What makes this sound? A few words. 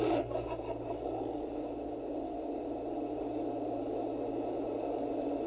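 rumble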